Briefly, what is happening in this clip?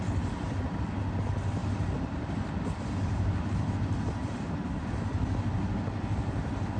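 A Central Oregon and Pacific freight train running steadily, heard from a vehicle pacing alongside it, blended with the vehicle's steady road and wind noise and a low hum.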